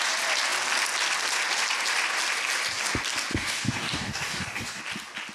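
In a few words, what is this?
applause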